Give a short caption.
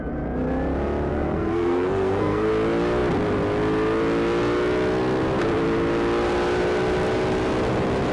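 AF01 open-wheel race car's engine heard loud from the cockpit on a flying lap.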